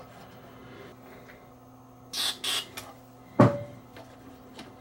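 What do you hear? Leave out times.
Hands and tools working on a CRT monitor's chassis while cleaning its controls.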